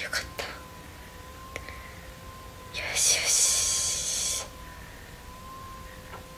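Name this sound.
breath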